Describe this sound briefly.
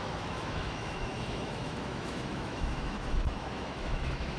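Jet engines of a Boeing 737 airliner on its takeoff roll, heard from a distance as a steady, even rushing noise.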